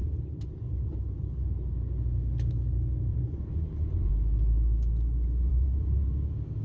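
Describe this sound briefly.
Mercedes-Benz 2436 coach's diesel engine running under way, heard inside the passenger cabin as a deep rumble.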